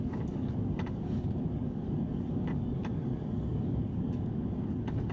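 Steady low rumble and hiss of a jet airliner's engines and airflow heard inside the passenger cabin during the descent to landing, with a few light clicks.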